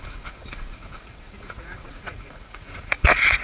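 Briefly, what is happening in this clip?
Crampon footsteps on glacier ice: an irregular run of sharp crunching steps.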